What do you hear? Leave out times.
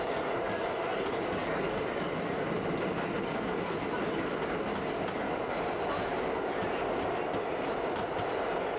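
St. Louis Car Company R42 subway car running, heard from inside the car: a loud, steady rumble of wheels on rail with scattered clicks over rail joints.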